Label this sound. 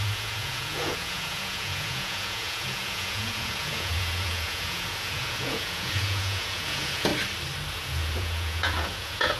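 frying food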